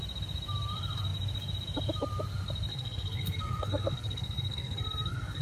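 Junglefowl rooster clucking softly in two short runs of three or four clucks, about two seconds apart. Underneath are a faint steady high-pitched drone and a soft chirp that repeats about once a second.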